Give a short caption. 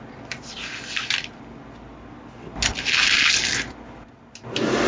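Small magnetic balls clicking and snapping together, in irregular single clicks and quick clusters, with a few longer rattling stretches as handfuls of balls shift against each other.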